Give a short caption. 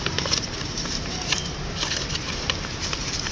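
Sheet of origami paper rustling and crackling as fingers fold and crease it, with scattered small clicks over a steady low background rumble.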